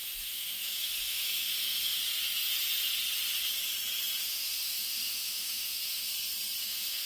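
Instant Pot Duo Plus electric pressure cooker venting steam through its release valve in a steady hiss: the pressure being let out at the end of a cooking cycle.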